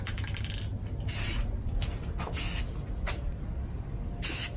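Aerosol spray paint can (Rust-Oleum 2X Ultra Cover flat black) hissing in three short bursts as paint is sprayed onto steel, the first the longest, with a few light clicks just before them.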